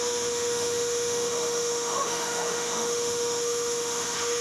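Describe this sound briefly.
A steady machine hum holding one pitch under a constant high hiss, with faint voices in the background.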